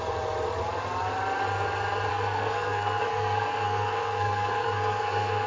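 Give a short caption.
Sherline micro lathe running under cut, its motor and spindle whining steadily as the tool turns a large-diameter steel workpiece.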